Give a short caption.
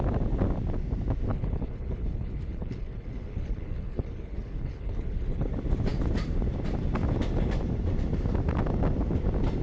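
Wind buffeting the microphone, a loud low rumble.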